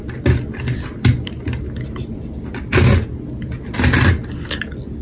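Small plastic clicks and rattles of LEGO minifigures being handled and pressed onto the studs of a LEGO truck's cargo bed, with two louder, brief rattles about two and a half and four seconds in.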